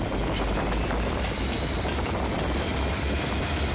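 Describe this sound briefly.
Diesel freight locomotives passing close by, their engines running with a heavy low rumble and a faint high whine that rises, holds and falls away.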